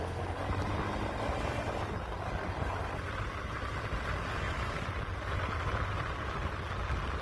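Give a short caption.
Yamaha Factor motorcycle's single-cylinder engine running under way, its revs rising and falling several times, with road and wind noise.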